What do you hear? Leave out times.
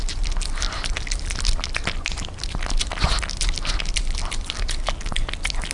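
Pomeranian eating ground raw meat from a plate, picked up close by a microphone beside the plate: steady chewing and biting made of many quick, small clicks.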